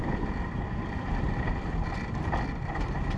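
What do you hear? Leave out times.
Light single-engine propeller airplane landing on a grass field. Engine and wind rush on the low approach.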